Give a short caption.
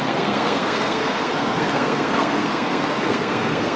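Steady noisy forest ambience, like a continuous hiss, with a few faint short high calls scattered through it.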